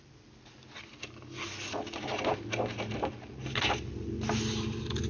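Pages of a hardcover picture book being handled and turned: paper rustling with small crackles and a few sharp clicks, starting about half a second in.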